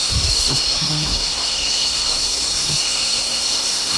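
Insects droning steadily in a high, even tone, with a fainter higher-pitched chirring that comes and goes. A few brief, faint murmured words can be heard in the first half.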